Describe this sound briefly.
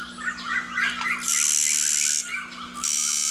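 Small birds chirping over and over, with a steady low hum underneath.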